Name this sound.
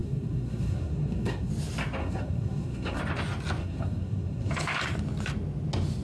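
handling noise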